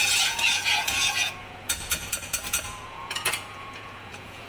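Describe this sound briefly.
Wire whisk stirring a thick white sauce in a pan: rapid scraping and clicking of the wires against the pan.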